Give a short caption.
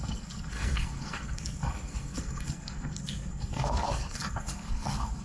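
Close-miked eating: a man chewing chicken biryani with wet mouth clicks and smacks.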